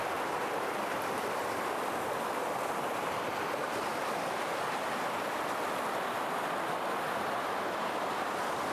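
Shallow creek water rushing steadily over a rocky riffle.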